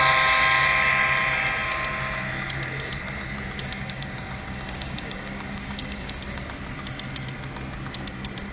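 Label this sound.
model train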